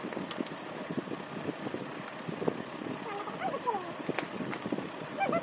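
Mostly low room noise, with a few soft voice sounds about three and a half seconds in and a girl's speech starting near the end.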